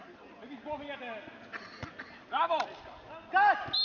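Men shouting across a football pitch, with two loud calls near the end. A single sharp thud about halfway through, like a ball being kicked.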